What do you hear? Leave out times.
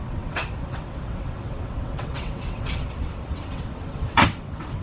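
Light plastic clicks and knocks as LEGO robots are handled and set down on the floor of a plastic toy arena: a few scattered taps.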